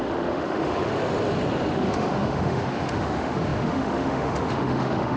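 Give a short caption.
Jet engine noise of an Airbus A319 with IAE V2500 engines, a steady rush as the airliner rolls out along the runway after touchdown with spoilers up.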